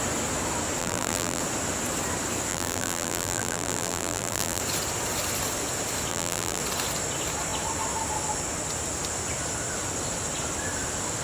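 Steady high-pitched trilling of an insect chorus, a continuous shrill drone that holds the same pitch throughout.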